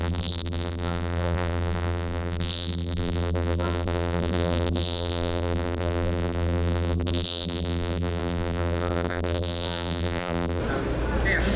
沿海公路312號, Linbian Township, Pingtung County - Late night street
Night outside the convenience store, Late night street, Traffic sound, Seafood Restaurant Vendor, Bird cry
Binaural recordings, Sony PCM D100+ Soundman OKM II